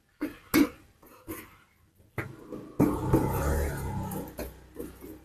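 Steel cylinder liner being fitted into a bore of an Isuzu Panther diesel engine block by hand: a sharp knock about half a second in, a few light clicks, then a scraping rub lasting about a second and a half.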